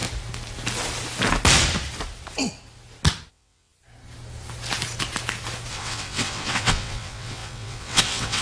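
A heavy thud about one and a half seconds in, like a body or foot landing hard on judo mats, and a smaller knock a second and a half later. After a brief dropout in the sound come soft shuffles and taps of bare feet on the mats. A steady low hum runs underneath.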